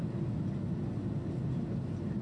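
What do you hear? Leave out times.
Steady cabin roar of an Airbus A330-300 in flight, its GE CF6 engines and the airflow heard from a window seat as the aircraft descends toward landing.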